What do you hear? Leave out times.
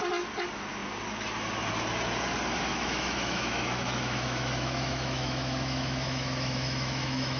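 Heavy diesel trucks labouring up a steep dirt climb, engines running under load.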